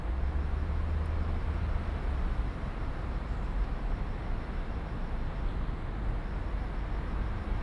After the demolition of the idle community, Formerly from the Chinese army moved to Taiwans residence, The sound of the plane, Binaural recordings, Sony PCM D100+ Soundman OKM II
East District, Hsinchu City, Taiwan